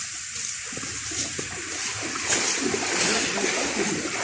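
Shallow stream water rushing and splashing as people wade through it.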